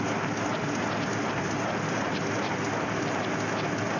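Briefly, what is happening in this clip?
Heidelberg Speedmaster XL 105 six-colour sheetfed offset press running: a loud, steady, dense mechanical rattle with a constant low hum underneath.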